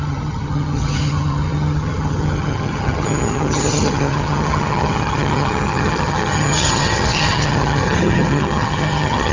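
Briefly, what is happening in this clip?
Diesel semi trucks pulling scrap trailers pass close by one after another, their engines rumbling and revving as they pull away through the gears.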